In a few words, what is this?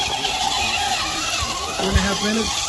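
RC car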